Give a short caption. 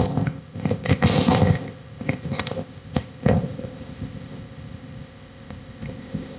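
Knocks, clunks and rubbing from the camera being handled, moved and set down.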